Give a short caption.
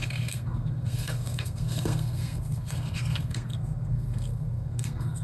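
A paper sticker being picked at and peeled off a planner page: scattered small clicks and rustles of sticker paper, over a low steady background hum.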